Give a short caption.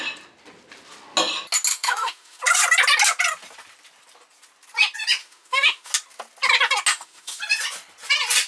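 Fast-forwarded audio: sped-up, high-pitched chatter in irregular bursts, mixed with clinks of cutlery on plates.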